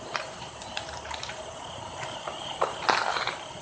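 Insects, crickets among them, keep up a steady high buzz in the open air. Several soft, uneven knocks and footsteps come through, more of them a little after three seconds.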